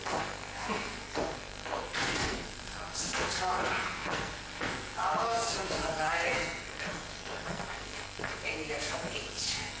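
Distant speech from actors on a theatre stage, heard from the auditorium, with a wooden stage door knocking shut right at the start.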